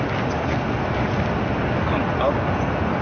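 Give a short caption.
Steady low outdoor background rumble.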